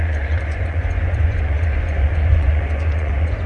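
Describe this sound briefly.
Steady outdoor ambience: a low rumble with an even hiss over it and scattered faint ticks.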